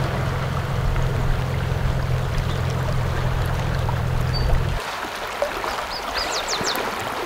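River water rushing steadily past, under a low steady rumble that cuts off abruptly about four and a half seconds in; after that the water runs on more quietly, with a few short high chirps near the end.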